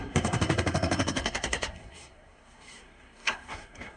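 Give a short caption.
JCB hydraulic breaker on a backhoe loader hammering a concrete bridge deck in bursts of rapid blows.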